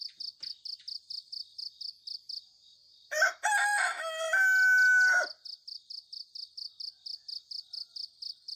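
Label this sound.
rooster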